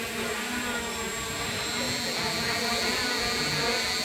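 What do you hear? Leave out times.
A multirotor camera drone's propellers and motors whining steadily in flight.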